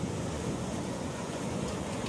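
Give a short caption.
Ocean surf breaking and washing up the beach as a steady, even rush of noise, with wind on the microphone.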